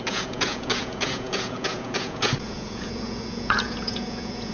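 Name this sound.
pouring liquid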